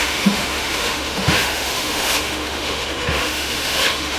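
Ground meat and tomato paste sizzling in a pan over a low flame, with a spoon stirring and scraping through it every second or so and a few soft knocks against the pan.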